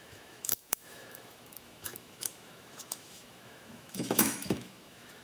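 Light metallic clicks and scrapes of a screwdriver blade prying a neodymium magnet off its steel hard-drive bracket, with a denser burst of clicking and rattling about four seconds in as the magnet comes free and is handled.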